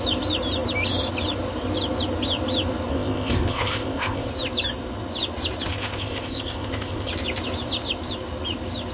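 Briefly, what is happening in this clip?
A brood of young chicks peeping: many short, high, falling chirps scattered throughout, over a steady low hum.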